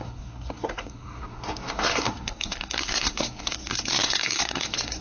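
Trading-card pack wrapper crinkling and tearing as a retail pack is opened by hand. A run of sharp crackles starts about one and a half seconds in and gets louder near the end.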